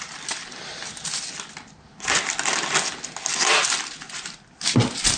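Plastic poly mailer and bubble wrap crinkling and rustling as bubble-wrapped figurines are pushed into the mailer, with two short knocks near the end.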